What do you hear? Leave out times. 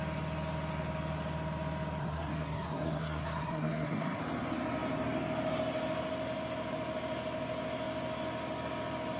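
Diesel generator running steadily under load from a load bank.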